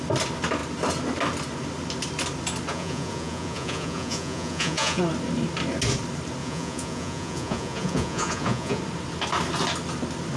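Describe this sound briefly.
A metal fork clinking and scraping against a bowl while mixing, in irregular sharp clicks, over a steady low background hum.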